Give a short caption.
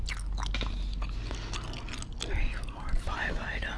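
Bubble gum being chewed close to the microphone.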